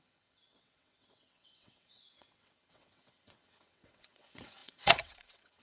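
A few faint bird chirps, then a brief scuffle and one sharp, loud knock or crack about five seconds in.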